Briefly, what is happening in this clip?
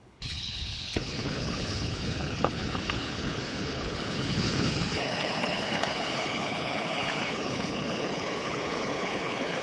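Camping stove on a butane gas canister running with a steady rushing hiss.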